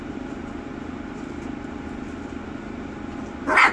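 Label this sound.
puppy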